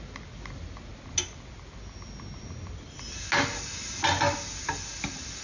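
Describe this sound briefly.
Sharp metallic clinks and knocks as a cup and hands handle the brass Zacconi Riviera lever espresso machine at its group head and perforated drip tray, about half a dozen in all.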